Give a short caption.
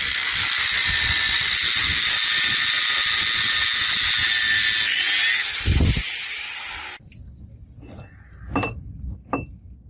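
Angle grinder cutting into a steel bearing race.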